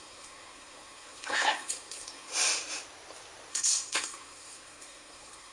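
Breaths and sniffs through the nose, with wet mouth sounds, from a mouth packed with marshmallows: three short bursts about one and a half, two and a half and three and a half seconds in, the last the loudest.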